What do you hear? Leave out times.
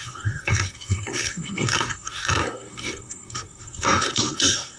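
Knife sawing through a crisp toasted sandwich on a steel plate: a run of crunchy crackles and scrapes.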